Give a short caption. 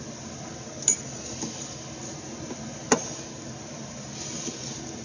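Kitchen knife cutting raw chicken breast on a cutting board.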